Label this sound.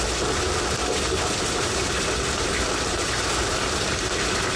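rain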